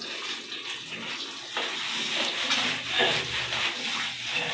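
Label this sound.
dog scrubbing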